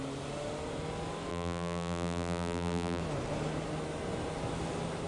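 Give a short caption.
Suzuki Bandit's inline-four motorcycle engine pulling harder.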